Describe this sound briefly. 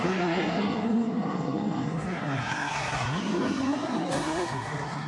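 Two drift cars in a tandem slide, their engines revving up and down hard while the tyres skid and squeal.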